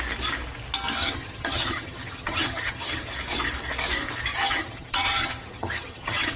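A metal spatula scrapes and stirs a thick chili spice paste frying in oil in a metal wok, in repeated strokes over a steady sizzle. A few strokes ring briefly against the metal. The paste is being sautéed until the oil separates (pecah minyak).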